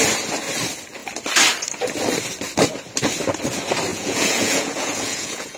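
Dry pig feed rustling and pouring in a hand scoop over a plastic bucket, with paper feed sacks crinkling. There are two sharp knocks, about one and a half and three seconds in.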